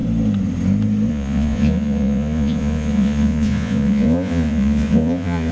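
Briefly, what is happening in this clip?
A car engine revving, its pitch rising and falling over and over as the car is driven hard on a wet lot.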